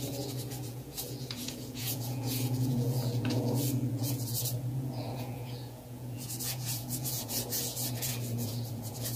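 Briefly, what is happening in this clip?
Paintbrush rubbing acrylic paint onto sketchbook paper in spells of quick, faint scratchy strokes, over a steady low hum.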